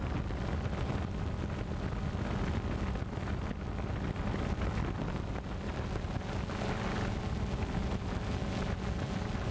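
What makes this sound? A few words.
drone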